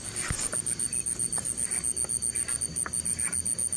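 A night insect chirping in a rapid, even train of high-pitched pulses that grows louder towards the end, with one sharp click about half a second in.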